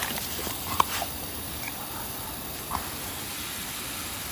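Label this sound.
hose spray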